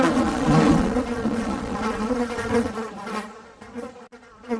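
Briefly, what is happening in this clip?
Bumblebees buzzing, several pitches wavering as they fly.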